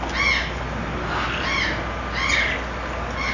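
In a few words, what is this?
bird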